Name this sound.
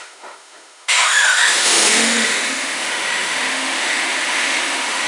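car engine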